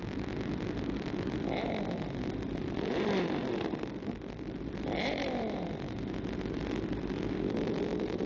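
A sportbike engine revved hard at a standstill in four short blips. After each blip the pitch falls back toward idle.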